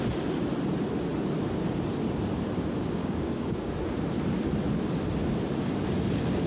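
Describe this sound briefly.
Ocean surf breaking on a sandy beach.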